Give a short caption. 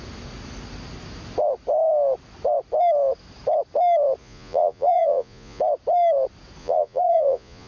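Spotted dove calling.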